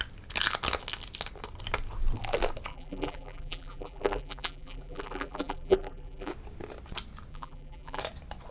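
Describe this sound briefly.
A person eating with her hands close to the microphone.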